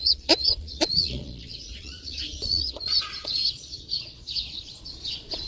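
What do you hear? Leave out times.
Yard birds calling: short low calls at irregular intervals.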